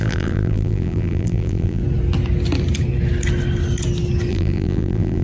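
Scattered light clicks and taps of small metal airsoft engine parts being handled: the spring and cylinders of a Fusion Engine, over a faint steady hum.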